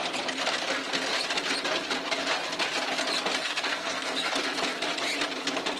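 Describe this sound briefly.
Small gasoline lawn mower engine running steadily with a fast mechanical rattle.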